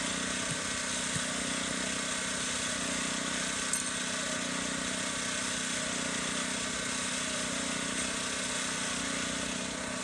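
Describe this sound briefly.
A small engine on job-site equipment running steadily at one constant speed.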